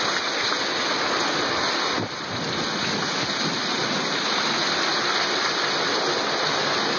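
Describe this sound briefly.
Torrential rain pouring down, a dense steady hiss of heavy rain on the ground and surfaces.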